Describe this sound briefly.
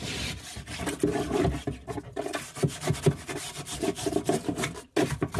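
Stiff plastic hand scrub brush scrubbed rapidly back and forth over a rust-stained locker floor: a continuous rasping rub.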